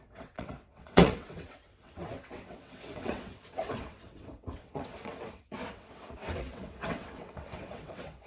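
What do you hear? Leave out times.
Long cardboard shipping box being handled and shifted on a bed, with rustling of cardboard and bedding and a few sharp knocks.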